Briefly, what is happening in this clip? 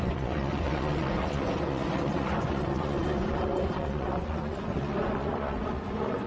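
Strong wind buffeting the microphone: a loud, steady rushing rumble.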